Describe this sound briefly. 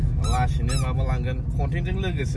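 Steady low road-and-engine rumble inside a moving car's cabin, with a voice making short, high, wordless pitched sounds over it.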